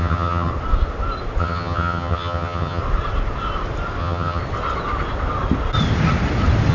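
A faint, steady chorus of African penguin calls. Wind and surf noise comes up about five and a half seconds in.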